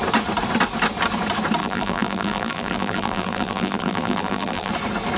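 A machine running with a steady low hum and a busy, irregular rattle of clicks over it.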